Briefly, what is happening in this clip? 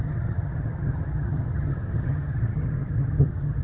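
Boeing 737-800 jet airliner's engines rumbling on landing.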